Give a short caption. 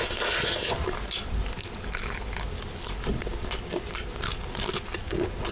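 Close-miked eating: a person chewing and biting crispy fried chicken.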